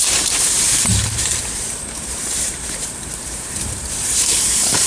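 Rustling of nylon tent fabric and a fleece sleeping bag being handled and pushed inside a small tent. It comes in several bursts, with a soft low thud about a second in.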